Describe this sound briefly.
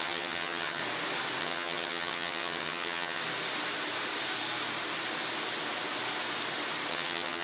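Steady, loud rushing drone of a machine running, like a vacuum or blower, unchanging throughout.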